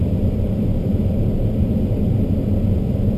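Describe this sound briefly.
Steady low rush of airflow around an ASK-21 glider's canopy and airframe, heard from inside the cockpit while on aerotow.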